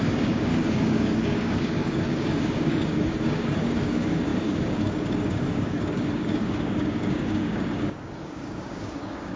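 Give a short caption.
Diesel engine of an SM42 shunting locomotive running steadily as it hauls covered freight wagons away, with the rumble of the wagons on the rails.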